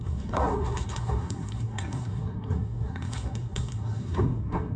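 A kitchen knife cutting through a plastic-wrapped tube of ground beef knocks once sharply on the wooden cutting board about half a second in, followed by scattered small clicks and crinkles as the plastic wrapper is handled and peeled.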